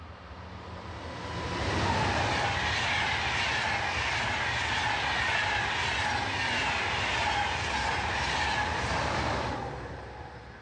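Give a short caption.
A Deutsche Bahn Intercity passenger train passing at speed.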